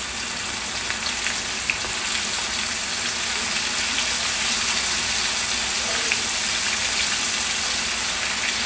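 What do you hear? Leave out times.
Raw chicken strips lowered one by one into hot oil in a pan.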